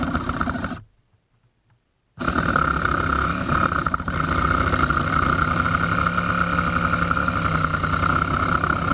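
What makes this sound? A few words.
reciprocating saw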